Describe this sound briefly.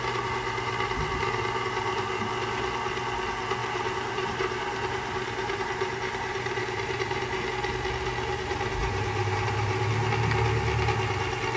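Motorized display turntable running, a steady mechanical hum of its electric motor with several constant tones.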